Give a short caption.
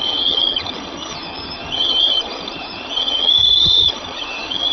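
Bald eaglets giving high-pitched, wavering whistled begging calls for food, repeated in strings, with several louder, longer calls, over a steady hiss.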